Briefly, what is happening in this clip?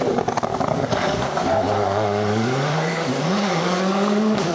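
Rally cars at full throttle. First a car accelerates hard up through the gears.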